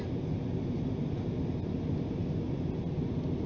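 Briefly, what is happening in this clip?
Steady engine and airflow noise inside a jet airliner's cabin in flight, low and even throughout, with a few faint ticks.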